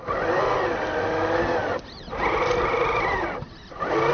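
Electric motor and geared drivetrain of an RC crawler truck whining in three bursts of throttle, each holding a steady pitch before dropping off, the last starting about four seconds in.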